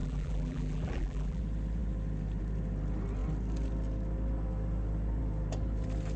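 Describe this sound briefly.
Diesel engine of a New Holland Kobelco E50.2 mini excavator running steadily as it works, with a few sharp knocks.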